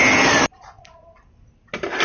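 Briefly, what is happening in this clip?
Handheld electric air blower running steadily with a whine as it blows dust off an LCD panel.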